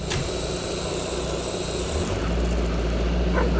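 Heavy RC Caterpillar excavator's hydraulic system: a hiss, then a steady low hum that starts about two and a half seconds in as the pump runs.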